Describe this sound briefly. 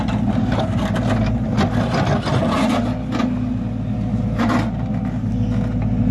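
Hidromek backhoe loader's diesel engine working under load.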